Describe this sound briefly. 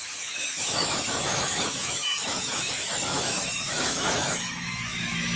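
Stainless steel diamond-plate sheet scraping and rubbing on a workbench as it is pushed into position, a rough rasping noise in irregular strokes.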